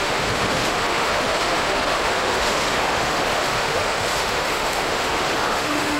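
Steady, even rush of flowing river water. About five and a half seconds in, a low steady hum joins it.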